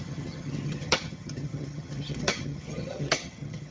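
A heavy butcher's cleaver chopping through beef into a wooden chopping block: three sharp strikes, about a second in, midway through, and near the end.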